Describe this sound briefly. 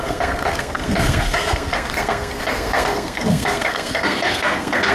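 Loaded strongman superyoke rattling and clinking as it sways with each short step, steel frame and plates knocking together.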